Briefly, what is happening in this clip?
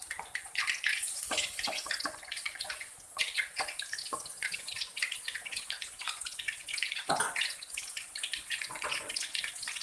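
Batter fritters with shrimp and vegetables deep-frying in hot oil: a steady crackling sizzle made of many fine pops.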